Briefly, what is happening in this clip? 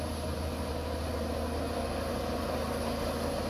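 Shantui DH17 C2 crawler bulldozer's diesel engine running steadily under load while it pushes dirt, with a few faint clanks.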